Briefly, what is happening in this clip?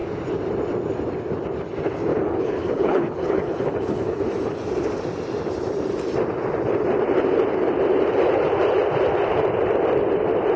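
Boeing 737-700's CFM56 jet engines at takeoff thrust: a loud, steady roar with a strong low hum.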